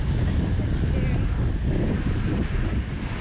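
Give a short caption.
Motor scooters passing close by on a bridge lane, their small engines running and fading, over a steady rumble of wind on the microphone.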